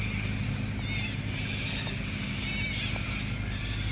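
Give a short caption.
Outdoor ambience while walking.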